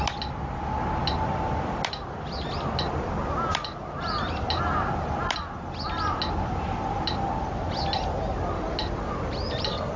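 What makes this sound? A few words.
practice pad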